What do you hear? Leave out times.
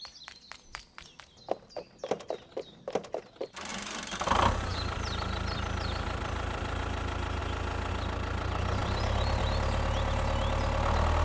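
A run of irregular sharp clicks and taps.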